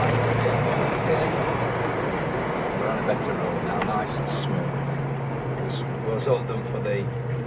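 1970 Pontiac GTO's V8 engine with Flowmaster exhaust running steadily at a cruise, heard from inside the cabin over road noise. Its note steps up a little about four seconds in.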